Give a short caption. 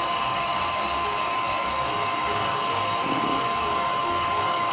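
Scarlett 180-watt electric hand mixer running steadily with a high whine, its twin wire beaters whisking eggs into a froth.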